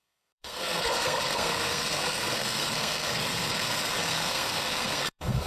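Steady rushing noise of wind in a snowstorm, cutting in abruptly about half a second in and breaking off for an instant near the end.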